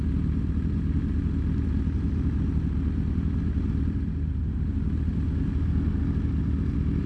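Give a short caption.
Sportbike engine idling steadily at a stop.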